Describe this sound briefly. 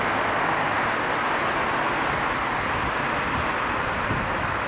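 Lockheed C-5A Galaxy's four General Electric TF39 turbofans at climb power just after takeoff.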